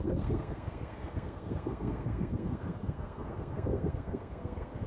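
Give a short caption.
Wind buffeting the microphone outdoors, in irregular gusts of low rumbling noise.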